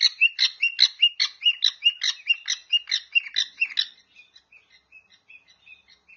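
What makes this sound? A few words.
cockatiel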